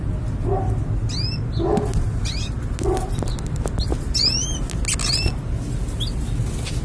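Caged domestic canaries calling: several short groups of quick, sweeping high chirps, a second or so apart. A few sharp taps cut in, the loudest about three and a half seconds in.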